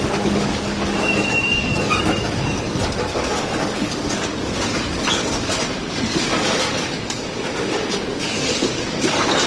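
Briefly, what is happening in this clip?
Freight train tank cars rolling slowly over street-running track.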